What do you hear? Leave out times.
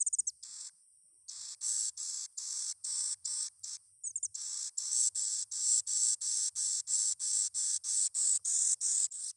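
Lure-call recording of an aprol bird.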